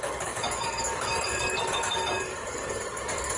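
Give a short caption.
KitchenAid electric hand mixer running, its beaters whipping half-foamed egg whites in a glass bowl and clattering against the glass.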